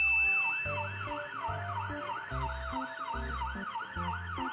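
Police car siren on a fast yelp, its pitch rising and falling about three times a second.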